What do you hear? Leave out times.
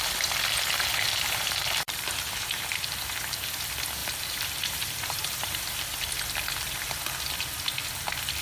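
Beef-wrapped long bean rolls shallow-frying in oil in a wok.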